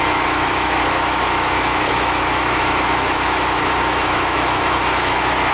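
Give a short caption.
A small engine running steadily at an even speed.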